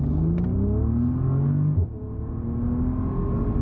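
Bentley Continental GT's 635 hp W12 engine under full-throttle acceleration, heard from inside the cabin: the revs climb steadily, drop sharply on an upshift about two seconds in, then climb again in the next gear.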